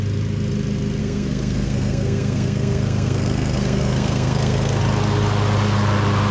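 Cub Cadet XT2 LX42 riding lawn mower running steadily at working speed while driving across the lawn. It grows louder and brighter over the last couple of seconds as it draws up close.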